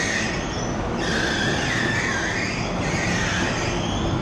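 Electric bumper cars running on a slick rink floor, with a loud wavering squeal over a steady rumble as they spin and circle.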